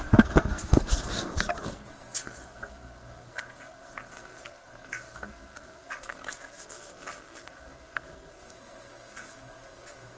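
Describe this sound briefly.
Small clicks and taps of fingers handling a small plastic switch and its metal clips, over a steady low hum.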